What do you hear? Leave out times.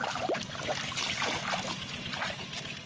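Shallow muddy water splashing and sloshing, with many small splashes and clicks as feet wade through a flooded paddy field.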